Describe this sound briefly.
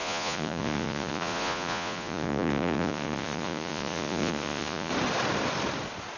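Wind gusting across the microphone.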